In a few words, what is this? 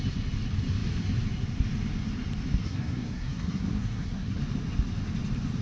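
train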